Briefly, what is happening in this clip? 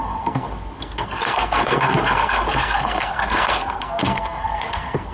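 Rustling and handling noise of a chiffon headscarf being wrapped and adjusted close to the microphone.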